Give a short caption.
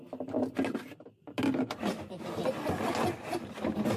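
Hollow plastic buckets knocking and scraping on a tabletop as they are handled and shuffled.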